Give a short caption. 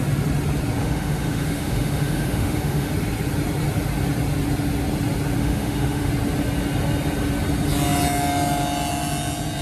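Woodmaster two-spindle CNC copy shaper running with a steady machine hum.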